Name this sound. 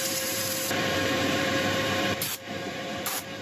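dust extractor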